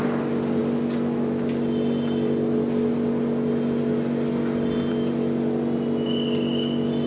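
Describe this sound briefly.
A steady hum made of several held low tones, unchanging throughout.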